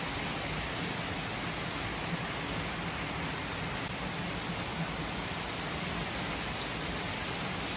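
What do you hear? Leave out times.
Steady rain falling, a soft even hiss with a few faint drop ticks and no thunder.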